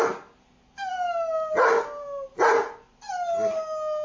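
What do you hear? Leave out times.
German Shepherd dog howling and barking: three drawn-out howls that slide down in pitch.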